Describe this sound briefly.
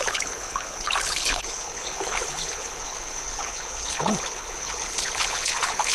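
Water splashing and swishing as a person wades through a shallow river, a few separate sloshing steps.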